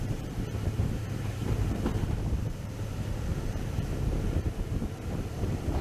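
Sri Lanka Railways Class W3 diesel locomotive under way, a steady low engine hum mixed with the rumble of the running train, with wind buffeting the microphone.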